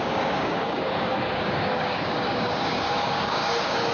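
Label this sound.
jet airliner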